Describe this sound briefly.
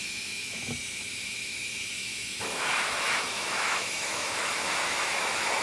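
Airbrush spraying paint in a steady hiss, broken by a few short pauses where the trigger is let off.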